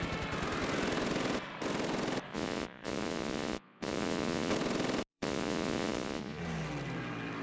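Rapid machine-gun fire in long bursts, broken off by several abrupt cuts. Near the end the firing gives way to a low pitched tone sliding downward.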